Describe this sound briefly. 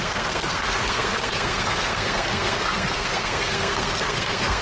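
Water rushing over a small cascade of moss-covered rock steps, a steady, even rush.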